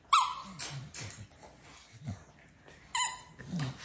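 A dog's squeaky toy squeaking twice as the Staffordshire bull terrier chews it, once just after the start and again about three seconds in.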